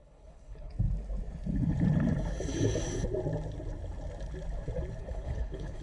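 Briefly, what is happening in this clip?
Underwater recording of a scuba diver breathing.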